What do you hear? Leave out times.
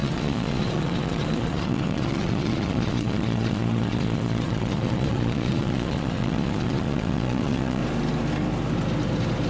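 Husqvarna Rider ride-on mower's engine running steadily with the cutting deck engaged, mowing tall rough grass and weeds.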